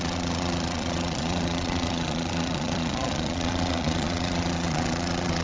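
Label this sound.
engine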